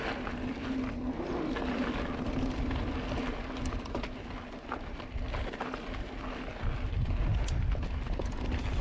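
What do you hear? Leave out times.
Mountain bike riding fast over a dirt trail: knobby tyres rolling and rattling on the ground with a steady low hum, and wind rumbling over the camera microphone, swelling in gusts several times.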